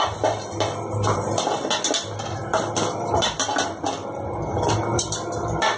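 Metal kitchenware clinking and knocking: a steel plate and utensils tapping against a metal kadai as fried besan gatte are added to the gravy, in light, irregular clicks throughout.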